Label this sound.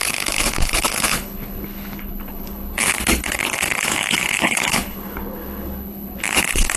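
welder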